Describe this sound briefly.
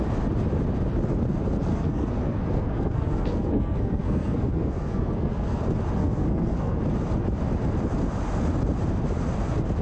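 Steady rumble of a car driving at speed, road and wind noise with wind buffeting the microphone.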